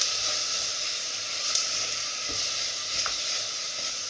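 Chicken pieces with garlic, onion and carrots sizzling as they are sautéed in a stainless steel pot over a gas flame, stirred with a spoon that gives a few light knocks against the pot.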